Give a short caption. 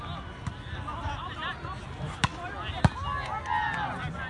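A volleyball being struck by hands and forearms during a rally: about five sharp smacks spread through the stretch.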